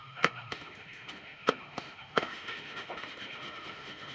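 Utensil stirring a thick coconut-milk and cornstarch pudding mixture in a metal wok, scraping the pan with several sharp knocks against its side. The loudest knock comes about half a second in, with others about a second and a half and two and a half seconds in.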